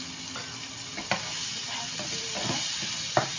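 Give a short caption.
An egg tofu stir-fry sizzling in a non-stick frying pan, its sauce and a splash of water bubbling.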